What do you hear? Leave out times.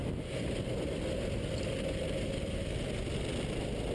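Go-kart engine running continuously at speed through a lap, heard from the driver's helmet camera as a steady, loud rumble with no pauses.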